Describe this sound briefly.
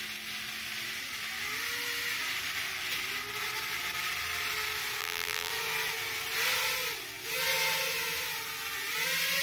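A small 3D-printed quadcopter's motors and propellers whine while it flies, the pitch wavering as the throttle changes.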